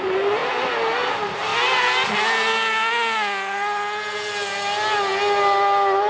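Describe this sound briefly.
Rally car engines at race revs on a snowy special stage.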